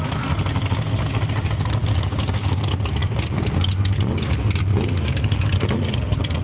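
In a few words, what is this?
race car engine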